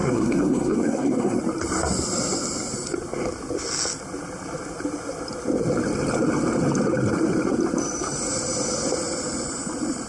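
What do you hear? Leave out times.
Scuba diver breathing through a regulator underwater: a hiss on each inhale and a burst of bubbling exhaust on each exhale, about four slow, even breaths.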